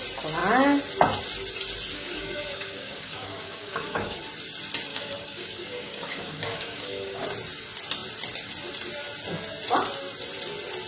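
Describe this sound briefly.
Diced pancetta sizzling in a frying pan, a steady hiss.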